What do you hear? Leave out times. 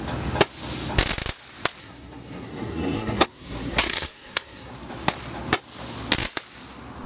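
Large Roman candles firing shot after shot, each star launched with a sharp pop. Crackling bursts follow in the air.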